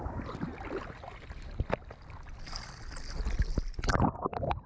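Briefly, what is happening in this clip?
Seawater sloshing, splashing and gurgling around a waterproof action camera held at the surface, in irregular surges with sharp clicks. The sound goes muffled when the camera dips under.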